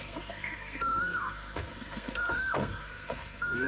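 A bird's short whistled call, rising then falling, repeated about every second and a half. A single sharp knock comes about three quarters of the way through.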